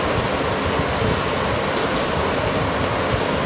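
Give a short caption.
Steady background hiss of room noise.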